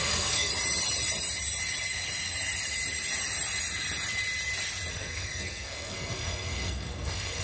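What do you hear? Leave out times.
Freight hopper wagons rolling past on the rails in a steady run, wheels and bogies rumbling, with a thin high-pitched squeal from the wheels that comes and goes.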